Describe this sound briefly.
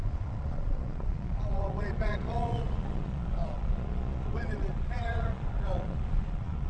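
Steady low rumble of road and engine noise inside the cab of a moving pickup truck.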